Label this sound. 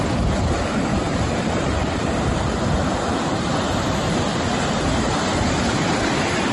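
ocean surf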